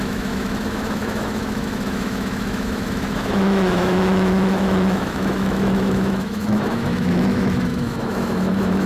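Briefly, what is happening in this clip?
RC Logger Eye One Xtreme quadcopter's electric motors and propellers buzzing in flight, heard from on board: a steady hum that wavers in pitch with throttle.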